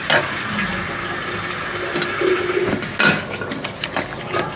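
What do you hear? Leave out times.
Hard plastic toy truck parts being handled and fitted together: scattered light clicks, taps and knocks of plastic on plastic and on the tabletop.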